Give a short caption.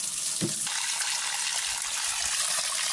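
Water running from an outdoor tap into a metal basin while vegetables are rinsed under it by hand.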